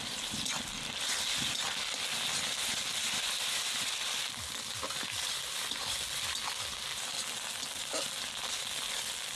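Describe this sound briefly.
Onions and freshly added ginger-garlic paste sizzling in oil in a kadai while a spatula stirs and scrapes the pan, with short clicks from the spatula against the metal. The paste is being fried until its raw smell goes.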